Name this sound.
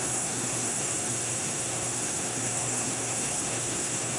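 vacuum pump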